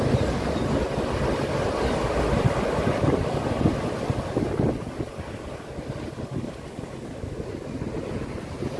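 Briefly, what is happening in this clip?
Ocean surf breaking and washing up the beach, mixed with wind buffeting the microphone.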